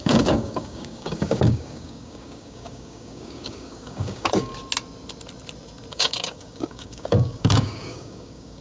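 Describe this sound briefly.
Sheet-metal access panel of an HVAC air handler being handled and fitted back on.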